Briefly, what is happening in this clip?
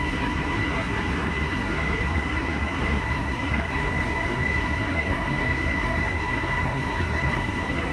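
UH-60 Black Hawk helicopter in flight, heard from inside the cabin: steady engine and rotor noise with a constant high whine.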